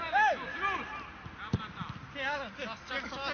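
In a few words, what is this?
shouting players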